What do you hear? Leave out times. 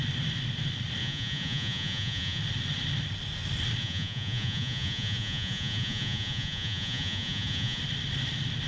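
Stock Yamaha R6 inline-four motorcycle cruising at a steady speed, heard from a helmet-mounted camera: a constant rush of wind over the engine, with a steady high whine and no changes in revs.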